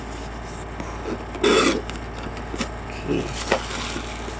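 Paper and cardboard packaging rustling and rubbing as the box holding a paper-wrapped mug is handled, with one louder rustle about two seconds in and a few shorter scrapes after it.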